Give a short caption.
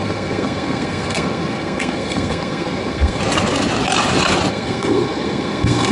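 Hands picking over the ground while clearing out a pig pen: scattered light clicks, taps and rustles that come in small clusters with short pauses between.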